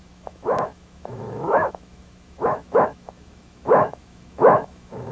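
A dog barking over and over, about nine barks spaced roughly a second apart, some coming in quick pairs.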